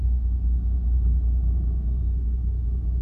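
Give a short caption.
Small fishing boat's engine idling, a steady low rumble that holds even throughout.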